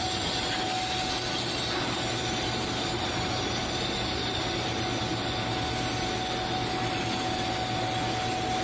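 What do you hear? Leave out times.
TIG welding arc burning steadily while filler rod is fed in by hand: a continuous even hiss with a constant tone underneath.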